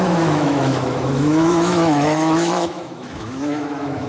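Off-road vehicle engine revving loud, its pitch wavering up and down. About three seconds in it drops away sharply to a quieter running sound.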